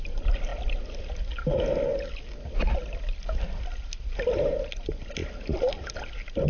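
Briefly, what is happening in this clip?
Muffled water noise picked up by a camera held underwater.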